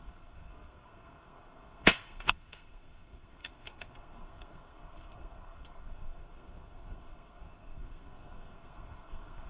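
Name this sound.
air rifle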